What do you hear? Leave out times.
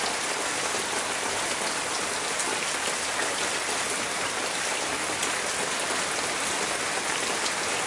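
Heavy rain falling steadily on corrugated metal roofing: a dense, even patter of drops.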